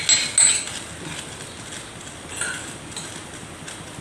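Steel spoon clinking sharply against a small steel bowl three times in the first second as chopped tomato is scraped out into a steel cooking pot.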